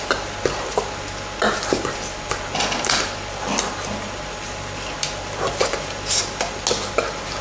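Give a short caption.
Hands tapping, slapping and brushing against each other and the face while signing: scattered sharp taps and clicks.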